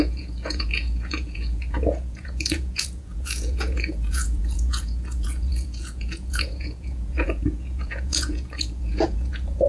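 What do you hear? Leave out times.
Close-miked chewing of pepperoni pizza with extra cheese, with many short clicks and crunches of bites scattered throughout.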